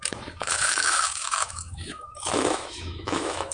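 A person biting into and chewing a deep-fried vada: a crunching bite at the start, then chewing in a few short noisy bursts.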